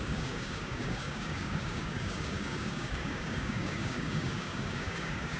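Loud, steady rushing roar of Barachukki Falls on the Kaveri river in heavy flow, a great volume of water plunging over rock.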